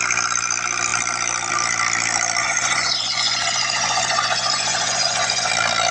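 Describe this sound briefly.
Russian tractor's diesel engine labouring steadily as it pulls a heavily loaded sugarcane trailer, its black exhaust smoke showing the strain.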